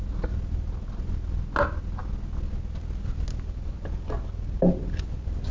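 Handling noises: two sharp knocks about three seconds apart, the first the louder, among lighter clicks and taps.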